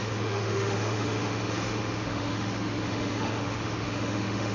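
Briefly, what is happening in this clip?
Petrol engine of a Chikusui Fruity Masao ride-on mower running steadily at idle with the machine standing still.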